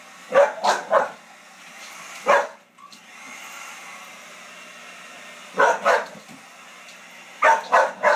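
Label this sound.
dog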